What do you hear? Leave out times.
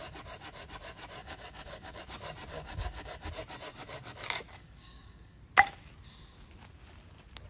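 Fast, even strokes of a hand tool working wood.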